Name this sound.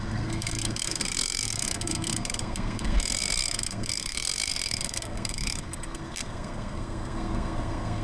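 fishing reel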